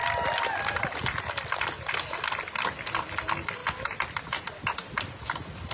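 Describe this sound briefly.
Small audience clapping in separate, distinct claps after a graduate's name is called.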